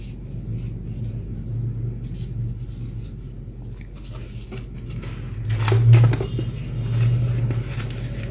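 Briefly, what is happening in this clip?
Cardboard retail box of a portable speaker being handled and opened by hand: the box sleeve slides off and the inner tray and foam-wrapped speaker are lifted out, with rustling wrap, scrapes and scattered clicks and knocks over a low steady hum.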